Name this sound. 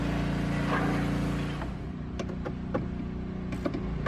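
dashboard trim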